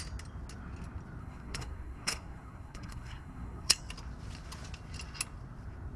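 Scattered sharp metal clicks and clinks as a Toyota Sienna CV axle's inner joint is worked onto its splines and into place, the loudest click about three and a half seconds in, over a steady low background rumble.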